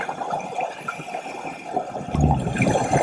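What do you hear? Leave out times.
Underwater sound picked up by a diver's camera: steady watery hiss.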